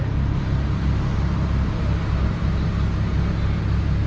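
A car engine idling with a deep, steady exhaust rumble.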